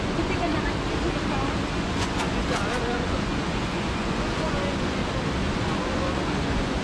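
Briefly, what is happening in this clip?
Steady rushing background noise, even throughout.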